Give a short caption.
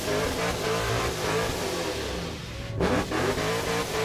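A car engine being revved hard over and over while standing still. Each rev climbs sharply and holds high for a moment before falling back.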